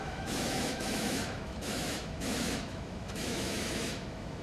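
Sheet-metal door panel of a screw air compressor being handled and set aside: a run of rough scraping and rubbing swishes, each about a second long with short breaks, after a knock as the panel comes free.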